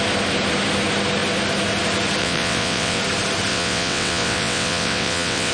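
Granite block-cutting saw running through a granite block under a water spray: a loud steady machine hum with a low drone and a constant hiss of cutting and water.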